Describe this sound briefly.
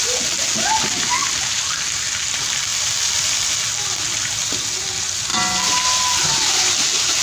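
Water spinach (kangkung) stems sizzling steadily in hot oil in a wok, stir-fried with a metal spatula that scrapes and clicks against the pan now and then.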